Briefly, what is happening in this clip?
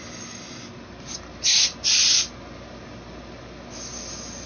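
Tailor's steam iron letting out short hissing blasts of steam: a brief puff.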